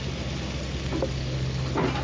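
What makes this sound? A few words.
grill sizzle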